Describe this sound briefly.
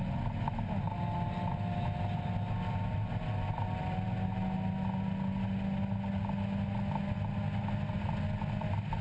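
A 1994 Mazda Miata's 1.8-litre four-cylinder engine run hard on track, heard from inside the cabin over tyre and wind noise. The revs climb slowly and drop back several times as the driver works through the gears.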